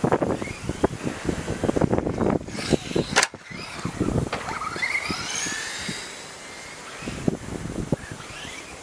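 Radio-controlled buggy driving on concrete: its motor whine rises and falls in pitch as it speeds up and slows, over a rattling clatter of tyres and chassis. One sharp knock about three and a half seconds in, and a quieter stretch near the end as the car moves away.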